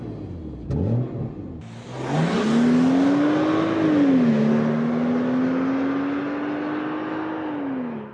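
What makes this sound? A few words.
car engine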